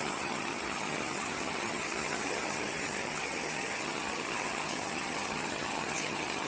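Steady rushing of river water tumbling over rocks and a low weir.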